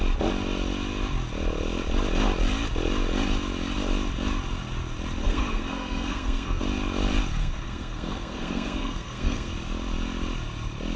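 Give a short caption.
Dirt bike engine ridden hard along a rough trail, its pitch rising and falling again and again as the throttle opens and closes and it shifts gears, with the chassis rattling and knocking over the bumps.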